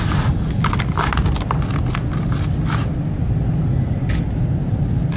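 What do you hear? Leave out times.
Clumps of ash crumbling between the fingers and dropping into a basin of water.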